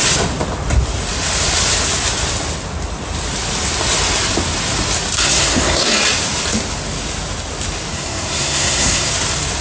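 Dry grass thatch rustling and scraping as an elephant rubs its back against the roof eave, swelling and fading in waves. A louder, short rush of noise comes about five and a half seconds in.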